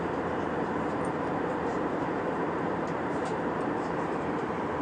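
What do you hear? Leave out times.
Steady cabin noise of an Airbus A319 in flight: the even hum and rush of the jet engines and airflow, heard from a window seat beside the wing engine, with a few faint ticks.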